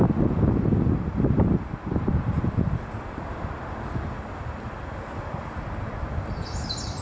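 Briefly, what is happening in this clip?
Birds chirping.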